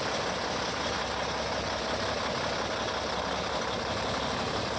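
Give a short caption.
Cummins N14 Plus 14-litre inline-six turbo diesel in a semi tractor, idling steadily.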